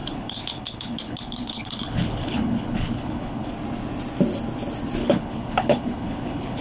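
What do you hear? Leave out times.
Small hard plastic toy pieces clicking and tapping as they are handled and set down, with three runs of rapid clicks.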